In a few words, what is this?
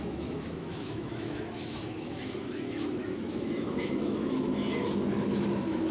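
motorcycle engine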